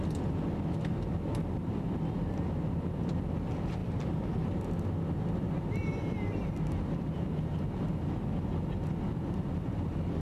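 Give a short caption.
Airbus A320's jet engines heard from inside the cabin on the takeoff roll.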